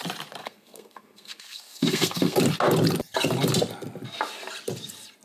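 Cubed white radish scraped off a bamboo cutting board and tumbling into a plastic container of pickling brine: a loud dense clatter of pieces dropping for about two seconds, followed by a couple of single knocks. Before that, a brief stir of a wooden spoon in the brine.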